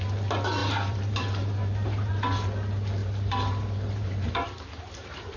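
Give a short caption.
Metal spatula stirring and scraping a thick spice sauce as it fries in a steel wok.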